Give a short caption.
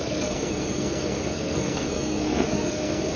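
Sumitomo S265 hydraulic excavator's diesel engine running steadily as it digs and lifts a bucket of soil out of a trench.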